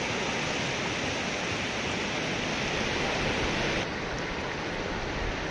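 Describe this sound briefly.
Fast hill river rushing over rocks and boulders.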